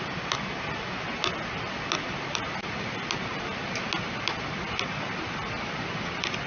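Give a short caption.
Irregular sharp clicks and taps of handwriting being put onto a computer screen, about fifteen of them, sometimes in quick pairs.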